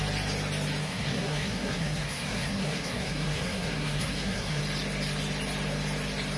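Aquarium pump running: a steady low hum with an even hiss of bubbling water.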